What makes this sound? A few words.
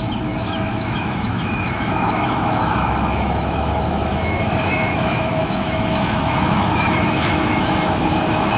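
jet airliner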